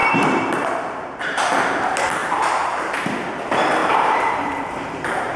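Table tennis balls clicking off the table and the rackets in a fast multiball drill, several hits a second.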